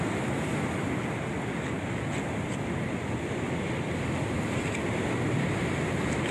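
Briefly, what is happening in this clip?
Steady noise of sea surf washing onto the shore, swelling and easing slowly, with some wind on the microphone.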